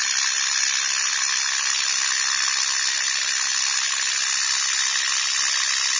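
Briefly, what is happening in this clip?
TIG welding arc on aluminum, a steady buzzing hiss.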